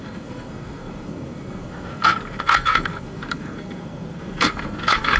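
Nerf foam-dart blasters firing in a backyard battle: a scattered run of sharp pops and clacks, about eight of them, beginning a little over one and a half seconds in.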